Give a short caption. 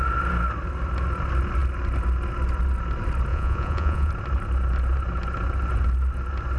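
Off-road vehicle driving over a rough dirt trail: loud rumbling running noise with a steady, wavering whine.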